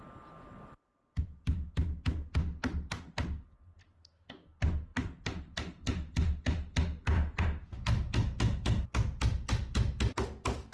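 Rapid, evenly spaced sharp knocks, about four or five a second, with a short pause about three and a half seconds in.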